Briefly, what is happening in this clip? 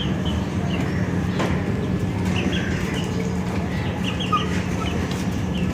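Small birds chirping in short, repeated clusters of high chirps, over a steady low hum with a few sharp clicks.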